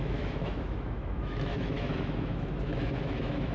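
Fireworks display bursting overhead at close range: a continuous deep rumble of overlapping bangs with crackling, swelling a little about a third of the way in and again past the middle.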